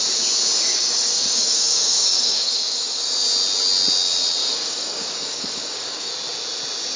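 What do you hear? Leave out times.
Swamp insect chorus.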